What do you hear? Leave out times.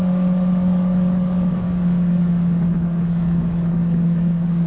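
Jet boat engine running steadily under way with a constant drone.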